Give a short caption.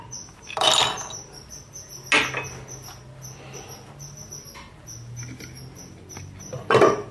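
Scattered clicks and knocks of a glass chopper bowl and its lid being handled.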